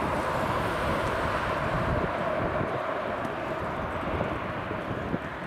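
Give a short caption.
Boeing 737 airliner on final approach.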